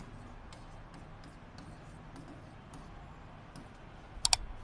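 Marker tip writing on a board: faint scattered clicks and taps as letters are drawn, with a sharper, brighter squeak-click near the end.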